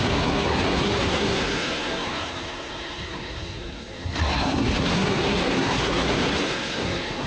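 Small sea waves breaking and washing up the shore: one surge at the start that eases off over a few seconds, then a second wave breaking suddenly about halfway through.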